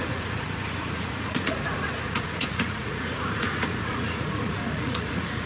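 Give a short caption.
Outdoor field ambience: a steady hiss broken by frequent, irregular sharp ticks, with faint distant voices now and then.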